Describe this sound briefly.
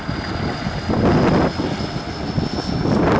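Tatra 815 trial truck's diesel engine working hard under load on a steep muddy climb, revving in surges.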